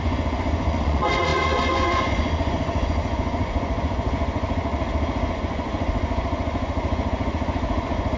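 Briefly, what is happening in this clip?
A vehicle engine idling with a steady low rumble while traffic waits at a red light.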